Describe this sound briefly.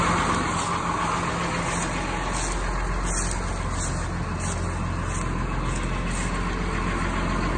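Box truck engine idling steadily, already warmed up.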